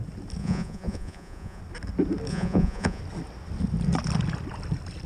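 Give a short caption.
Sea kayak under way: irregular paddle splashes and water sloshing against the hull, with wind rumbling on the deck-mounted microphone.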